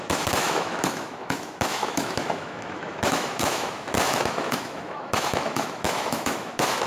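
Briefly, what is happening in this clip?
Fireworks and firecrackers going off in quick, uneven succession: many sharp bangs and crackles over the steady hiss of ground fountains.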